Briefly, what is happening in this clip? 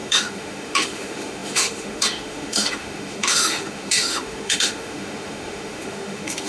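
Metal ladle stirring crabs, shrimp and vegetables simmering in coconut milk in a large metal pot.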